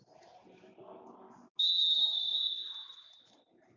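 A whistle blown once in a long, steady, high-pitched blast that starts suddenly about two seconds in and fades away over nearly two seconds, over the murmur of voices in a gym.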